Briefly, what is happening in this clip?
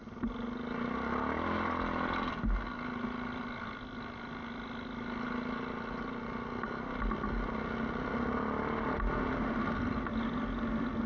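An off-road vehicle's engine running steadily under load as it climbs a rough gravel track. A few sharp knocks from the track surface are heard.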